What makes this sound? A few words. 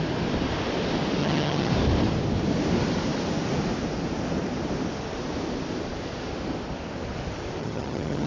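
ocean waves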